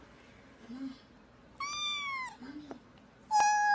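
A young kitten meowing twice, high-pitched: one meow about two seconds in and a louder one near the end.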